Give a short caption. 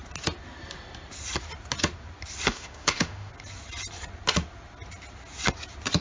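A stack of Pokémon trading cards being flipped through by hand, one card at a time slid from the front to the back of the stack, making an irregular series of faint snaps and swishes.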